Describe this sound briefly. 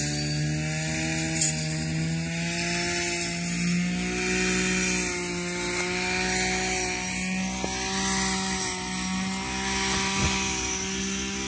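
Small engine running at high speed.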